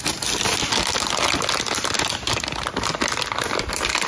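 Plastic bag of shredded mozzarella crinkling in quick, irregular rustles as it is shaken and squeezed to empty the cheese out.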